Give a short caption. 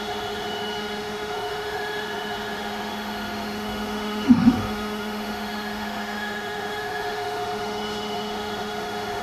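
X-Carve CNC stepper motors running continuously, a steady hum with a high whine, as the gantry traverses back and forth.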